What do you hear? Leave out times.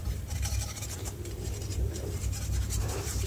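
Flat metal spatula scraping the inside of a kadhai in short, irregular strokes, scooping out fried spiced potato filling. The scraping is faint.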